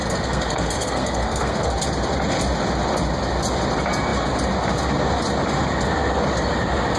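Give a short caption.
Diesel freight locomotives rolling past, their wheels clicking and knocking irregularly on the rails over a steady low engine rumble.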